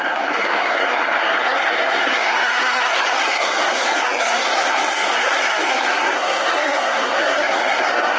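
A pack of dirt-track modified race cars racing together at full throttle, their engines blending into one loud, steady sound with individual engines rising and falling in pitch as they go through the turn.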